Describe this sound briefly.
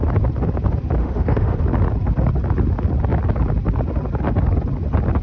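Wind buffeting the microphone of a motorcycle on the move: a loud, steady rush that flutters unevenly throughout.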